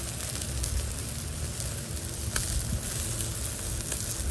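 Chicken pieces sizzling on the grate of a charcoal grill, with a few small pops and crackles scattered through.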